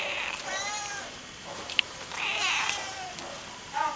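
A domestic cat meowing twice, two drawn-out calls each about a second long, with a short sharp click between them.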